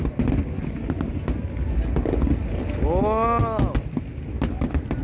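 Aerial fireworks display going off: an irregular, rapid string of sharp bangs, several a second, over a steady low rumble.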